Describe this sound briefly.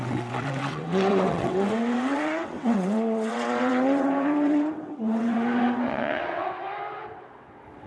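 Porsche 911 GT3 rally cars' flat-six engines revving hard past the roadside. The pitch climbs as they accelerate and drops sharply at gear changes and lifts off the throttle.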